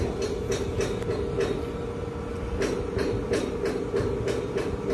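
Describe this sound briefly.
Crane machinery running with a steady hum and rumble, under metal clanking and rattling in strong wind.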